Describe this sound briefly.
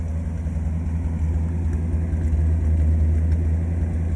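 1955 Ford Thunderbird's 292 cubic-inch Y-block V8 idling steadily.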